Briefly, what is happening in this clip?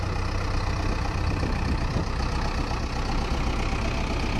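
Diesel engine of a JCB 3CX backhoe loader idling steadily, with an even hum.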